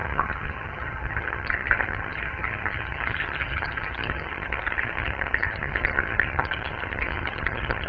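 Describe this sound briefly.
Dough pieces deep-frying in hot oil in a frying pan: a faint, steady sizzle speckled with many small crackling pops.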